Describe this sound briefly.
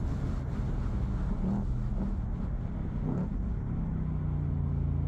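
Ford Mustang Dark Horse's 5.0-litre V8 heard from inside the cabin under way on a race track, loud and steady.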